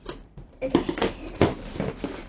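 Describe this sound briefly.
Scissors snipping at a cardboard toy box, with the box being handled.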